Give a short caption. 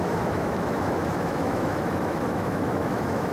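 Steady low rumble of distant engines under a soft hiss, with no separate events.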